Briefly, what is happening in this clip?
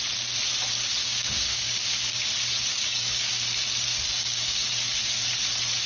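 Flour-coated shrimp frying in hot oil: a steady, even sizzle, with a few small ticks scattered through it.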